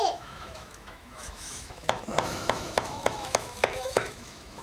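Chinese cleaver chopping on a thick wooden chopping block: a run of sharp, even knocks about three a second, a short pause, then quicker knocks near the end.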